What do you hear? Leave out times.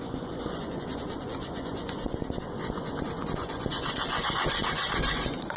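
A hard plastic spatula scraped hard back and forth over transfer tape and vinyl decal on the mixer's body, burnishing the decal so it sticks.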